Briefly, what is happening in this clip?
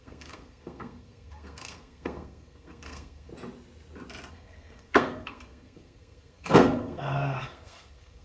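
Hammer striking a steel punch on a Camaro front spindle clamped to a steel welding table.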